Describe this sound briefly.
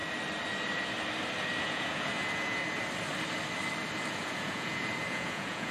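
Case IH 8240 combine running while harvesting soybeans: a steady drone of engine and threshing machinery with a thin, high whine, slowly getting louder.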